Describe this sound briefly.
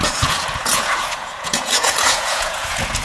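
Apple pieces sizzling with sugar in a stainless steel saucepan, a steady hiss. A wooden spatula stirs them, scraping and knocking against the pan.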